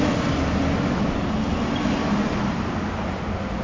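Road traffic noise: a steady rumble of passing vehicles that slowly fades.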